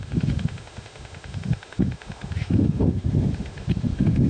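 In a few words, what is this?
wind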